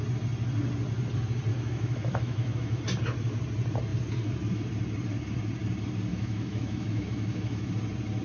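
Steady low mechanical rumble, with a few faint ticks.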